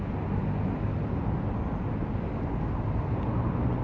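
Steady rumble of road traffic on a busy road, a continuous low noise with no separate events standing out.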